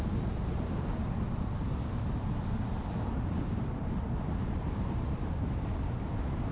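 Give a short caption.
Steady rush of wind on the microphone with road and engine noise from a car driving along, heavy in the low end and unchanging in level.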